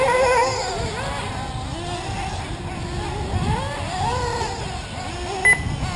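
Several 1/8-scale nitro RC buggy engines revving up and down as the cars race around the track, their pitch rising and falling in overlapping waves. A single short, sharp beep cuts through near the end.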